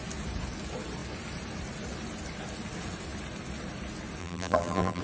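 Seafood rice simmering in broth in a frying pan over a gas flame: a steady sizzling, bubbling hiss, with a short louder clatter near the end.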